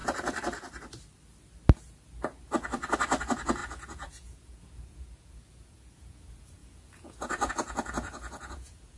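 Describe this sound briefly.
A coin scratching the coating off a paper lottery scratch-off ticket in about seven short bursts of quick strokes, with pauses between.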